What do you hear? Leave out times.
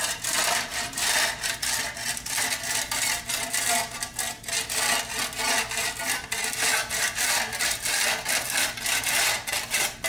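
Flat shovel's blade scraping along the edge of a concrete driveway in quick repeated strokes, cutting back the grass to edge the lawn.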